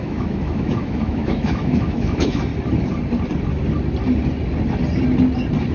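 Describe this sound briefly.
Benapole Express intercity passenger coaches rolling past at close range.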